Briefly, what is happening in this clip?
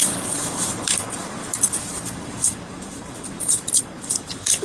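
A square of origami paper being turned over and folded into a triangle on a table: a few sparse, short, crisp paper crackles and taps.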